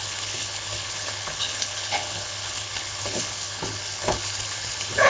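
Steady sizzling hiss of food frying in a pan, with a few soft clinks of dishes being handled about three to four seconds in.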